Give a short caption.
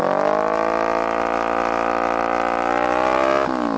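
Kawasaki Ninja 250 FI parallel-twin engine running through a LeoVince Cobra full exhaust system.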